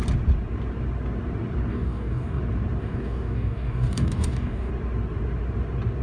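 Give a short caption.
Car cabin noise while driving at a steady speed: a constant low rumble of engine and tyres on the road.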